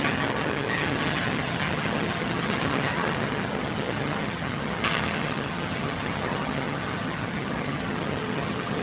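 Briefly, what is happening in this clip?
Liebherr R 964B hydraulic excavator's diesel engine running steadily under load while loading a dump truck.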